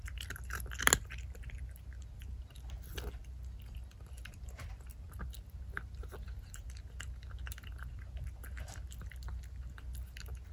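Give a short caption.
An orange tabby cat chewing wet cat food from a raised ceramic bowl, with many small wet chewing and lapping clicks.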